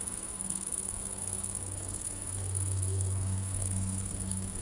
Best listening results on headphones.
Vibrant choral voices of insects within stereo field, dotted bird vocalizations, air drones.
Recording and monitoring gear: Zoom F4 Field Recorder, LOM MikroUsi Pro, Beyerdynamic DT 770 PRO/ DT 1990 PRO.